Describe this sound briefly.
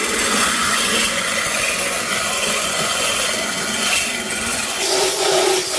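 Hole saw in a Stanley FatMax cordless drill cutting through a steel plate: a steady grinding rasp of the saw teeth on metal over the drill's motor.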